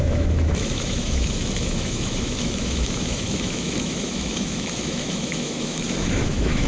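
Steady rushing noise of a pond fountain's spray splashing, with wind buffeting the microphone and one sharp click about six and a half seconds in.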